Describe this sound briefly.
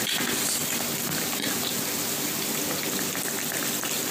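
British Shorthair kitten lapping milk from a stainless steel bowl: faint, irregular wet clicks in short runs over a low steady hum.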